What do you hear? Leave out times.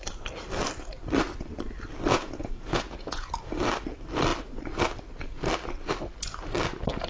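Close-miked biting and chewing of soft, sticky green barley ice balls.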